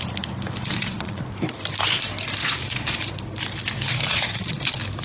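Small plastic bags of resin diamond-painting drills crinkling and rustling as they are picked up and sorted, with irregular light clicks and rattles.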